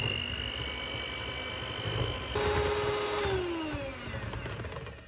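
Electrolux electric hand mixer running with its beaters whisking waffle batter in a stainless steel bowl, a steady high motor whine. It gets louder about two and a half seconds in, then winds down with falling pitch as it is switched off, fading out near the end.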